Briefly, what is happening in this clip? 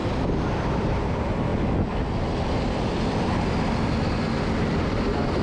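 Yamaha Aerox 155 scooter riding steadily through traffic at about 40 km/h: wind rushing over the microphone, with the engine's even hum underneath and passing traffic around it.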